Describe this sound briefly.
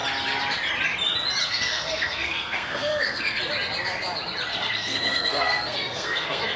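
White-rumped shama singing a dense, varied run of whistles, quick glides and chattering phrases without a break, with people's voices in the background.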